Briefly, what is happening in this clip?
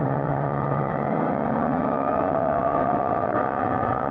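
Triumph Trident 660's inline three-cylinder engine accelerating, its note rising steadily in pitch.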